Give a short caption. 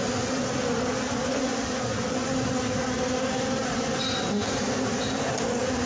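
Steady buzzing hum of a large honeybee cluster swarming over exposed wild comb.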